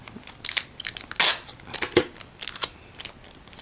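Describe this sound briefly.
A small plastic baggie holding bubble-wrapped bottles crinkling and rustling as it is handled and pulled open, with irregular sharp crackles.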